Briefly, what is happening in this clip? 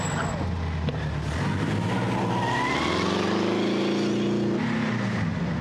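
Vintage racing special with a 23.9-litre three-bank water-cooled W12 engine running, its rear tyres spinning as it pulls away.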